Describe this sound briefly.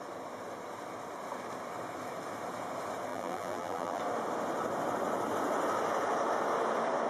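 InterCity 125 High Speed Train's Class 43 diesel power car running into a station and slowing.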